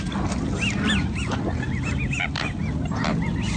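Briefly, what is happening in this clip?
A crowd of geese and ducks calling.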